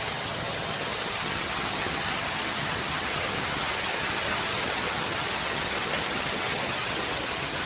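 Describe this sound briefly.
Waterfall's falling water rushing steadily as a dense hiss.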